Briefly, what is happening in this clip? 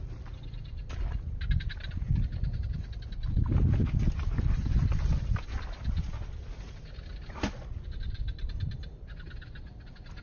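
Insects chirping in rapid pulsed trains.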